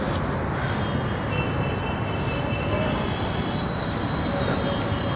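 Strong wind buffeting the microphone over a steady outdoor rumble and hiss, with faint thin high-pitched tones drifting in and out.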